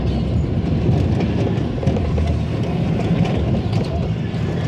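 Spinning tub-car amusement ride of the Tilt-A-Whirl type running, heard from on board: a steady rumble with rapid clatter from the cars' wheels rolling on the platform track.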